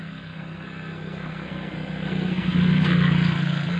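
A motor vehicle's engine humming steadily, growing louder to a peak about three seconds in and then easing off, as a vehicle going by.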